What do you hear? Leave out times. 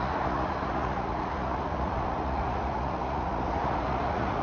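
Steady, even roar of distant jet engine noise over outdoor background noise at an airport, with no distinct events.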